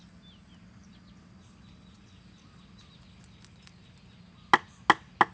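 Kitchen knife chopping down on a thick round wooden chopping board: three sharp chops about four and a half seconds in, roughly a third of a second apart, with small birds chirping faintly before them.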